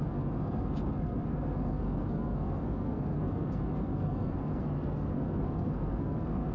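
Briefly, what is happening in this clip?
Steady in-flight cabin noise of an Airbus A220 heard from a window seat by the wing. It is the drone of its Pratt & Whitney PW1500G geared turbofan engines and the airflow, a dense low noise with a few faint steady tones above it.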